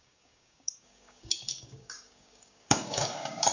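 Kitchen handling sounds: a few faint clicks and knocks, then about a second of louder clattering and rustling near the end as a bowl and pot are handled at the stove.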